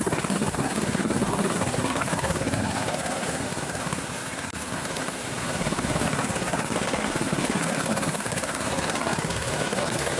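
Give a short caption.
Navy MH-60 Seahawk helicopter running on a carrier flight deck, a steady turbine and rotor noise.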